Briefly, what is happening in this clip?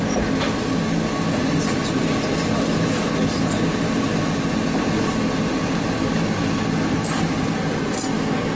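A steady mechanical hum fills the room without a break, with a few light clicks and taps over it.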